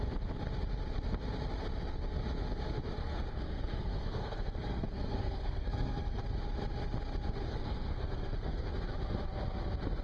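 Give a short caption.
Wind rush and the running engine of a Suzuki V-Strom 650 motorcycle, heard from on board while riding at a steady road speed.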